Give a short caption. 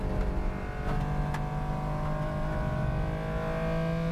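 Porsche 914/6 GT race car's air-cooled flat-six engine heard from the cockpit, pulling up through the revs under acceleration several times, with short breaks at gear changes.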